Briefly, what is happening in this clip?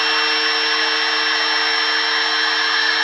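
Router motor running with a steady high tone while the bit cuts wood in a tenoning jig.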